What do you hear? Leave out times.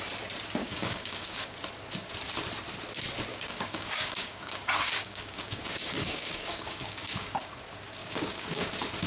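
Jack Russell terrier puppy pawing and nosing at the cushion in a wicker dog basket, with irregular rustling and scratching of fabric and wicker.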